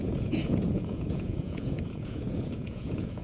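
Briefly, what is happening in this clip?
Downhill mountain bike ridden fast over a rough dirt and gravel trail: a steady low rush of wind on the microphone and tyre rumble, with scattered knocks and rattles from the bike.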